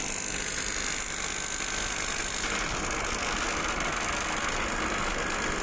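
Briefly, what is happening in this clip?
Homemade electromagnetic oscillator buzzing with a fast mechanical rattle as its coils drive the paper wings, over a steady high whine.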